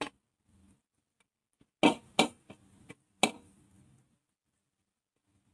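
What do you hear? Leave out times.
Fried fish steaks dropped one at a time into a kadhai of boiling gravy, each landing with a short, sharp splash; about six at irregular intervals.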